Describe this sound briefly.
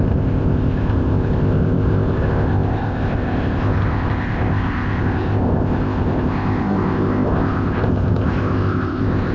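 Snowmobile engine running while the sled is ridden, its pitch rising and falling again and again as the throttle is opened and eased, with wind rushing over the microphone.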